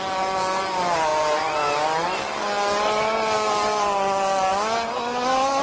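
A hippopotamus passing one long, loud fart: a single unbroken tone that wavers slowly in pitch and rises a little about five seconds in.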